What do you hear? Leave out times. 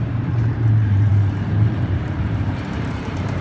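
Road traffic on a city street.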